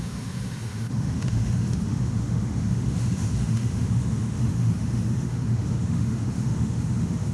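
Beef steak sizzling as it sears in a hot frying pan, a steady crackling hiss over a low, constant rumble.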